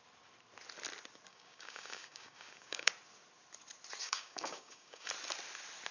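Pages of a picture book being handled and turned: paper rustling and crinkling, with a few sharp snaps of the page. It starts about a second in.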